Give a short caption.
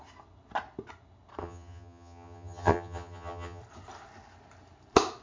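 Handling noise of a cardboard box being turned over and fiddled with close to the microphone: rustling and scraping, broken by irregular sharp taps and a few louder knocks.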